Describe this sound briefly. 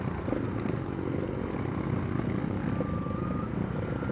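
Kawasaki KLX dirt bike engine running at low speed over rough rocky ground, with a few knocks from the bike.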